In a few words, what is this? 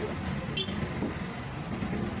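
car horn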